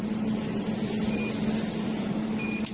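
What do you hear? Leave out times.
Jewelry laser welding machine running with a steady hum, broken by a few sharp clicks and three short high-pitched beeps.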